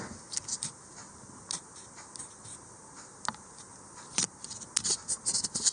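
Irregular small scratches and clicks, growing busier from about four seconds in.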